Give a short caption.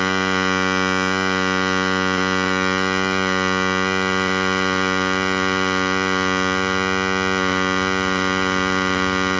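MIG welding arc from a DIY CNC welding rig running a continuous weld, heard as a steady, even electrical humming buzz.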